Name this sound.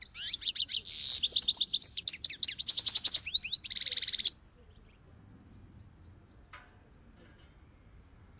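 songbird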